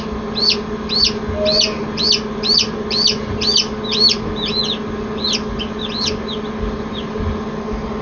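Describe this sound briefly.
Chicks peeping in an incubator.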